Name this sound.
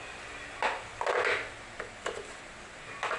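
floor cleaner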